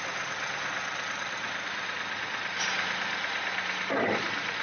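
Powertrac 435 tractor's diesel engine running steadily at idle, with one short louder burst about four seconds in.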